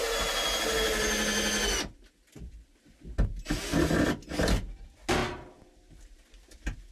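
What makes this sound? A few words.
cordless drill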